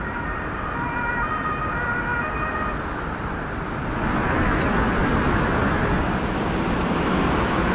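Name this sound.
traffic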